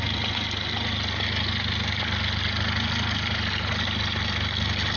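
Boat engine idling steadily, a low even hum.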